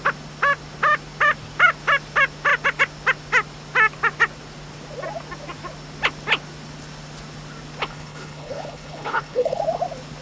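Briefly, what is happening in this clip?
Lesser prairie chickens calling on a lek.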